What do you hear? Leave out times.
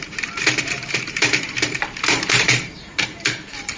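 Irregular sharp clicks and taps of a screwdriver working the terminal screws and plastic modules of a modular switchboard.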